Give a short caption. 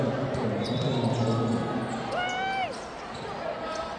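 Basketball bouncing on a hard court during play, with short sneaker squeaks and voices of players and onlookers calling out throughout.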